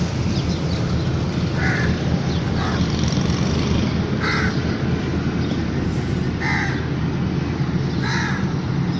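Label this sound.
crow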